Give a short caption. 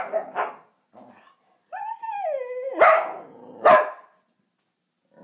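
Formosan mountain dog barking in about five short, sharp, feisty barks.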